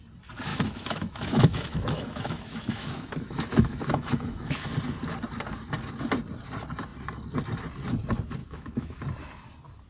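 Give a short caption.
Rustling, scraping and small clicks of a bundle of camera wires being handled and pushed down through the plastic radio cavity behind a car dashboard.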